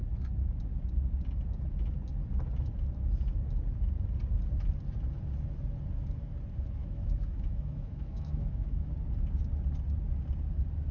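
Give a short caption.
A car being driven.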